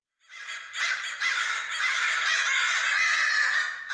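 A flock of crows cawing all at once, a dense overlapping mass of calls that comes in about half a second in, swells about a second in, and starts to fade near the end.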